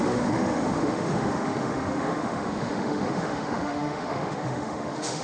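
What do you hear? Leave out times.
Electric multiple-unit train running close alongside the platform: a steady rumble of wheels and motors.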